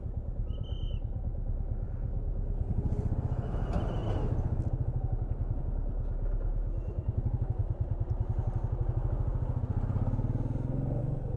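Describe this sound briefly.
Motorcycle engine running while the bike is ridden, its firing pulse steady.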